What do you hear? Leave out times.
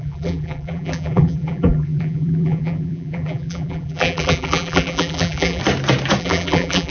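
Tarot deck being shuffled by hand.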